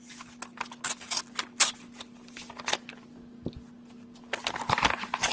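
Paper mailing envelopes being handled and opened, a run of crisp rustles and crinkles, busiest about half a second in and again near the end. A faint steady hum runs underneath.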